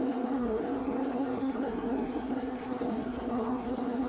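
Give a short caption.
HO scale model electric locomotives running along the layout: a steady whir of their motors and gearing as the train rolls on the track.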